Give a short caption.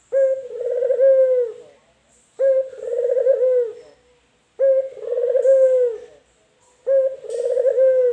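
Male puter lokal, a ring-necked dove, cooing.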